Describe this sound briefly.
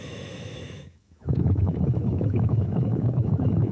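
Scuba diver breathing through a regulator: a short hissing inhale.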